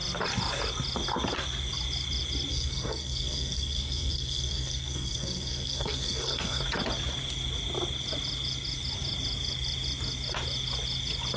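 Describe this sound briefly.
Night insect chorus: a steady high trill with a faster, rapidly pulsing chirp above it, going on without a break. A few sharp knocks cut through it.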